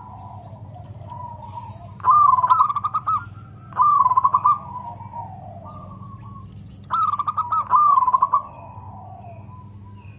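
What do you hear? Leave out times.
Zebra dove (perkutut) singing.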